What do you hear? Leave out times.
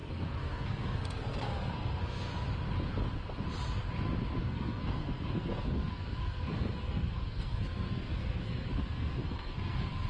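Steady low rumble of a road vehicle on the move.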